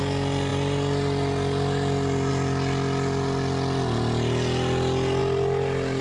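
Mitsubishi Pajero's 3.0 V6 engine running hard at held revs under load as it pushes through deep mud. About three and a half seconds in, the revs drop sharply, then climb a little and hold again.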